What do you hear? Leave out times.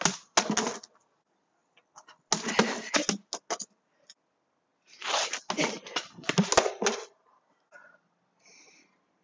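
Cane strikes in four quick flurries: swishes through the air, sharp clicks and smacks against a plastic traffic cone, and scuffing footwork on concrete.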